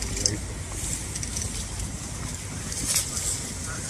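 Steady low rumble of wind on the microphone, with faint, indistinct voices in the background.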